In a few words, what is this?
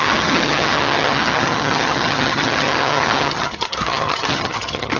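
pouring feed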